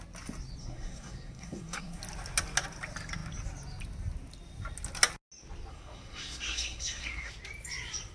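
Outdoor ambience of birds chirping and chickens clucking, with scattered light clicks and taps. A brief dropout cuts the sound off about halfway through, and short rising and falling chirps follow in the second half.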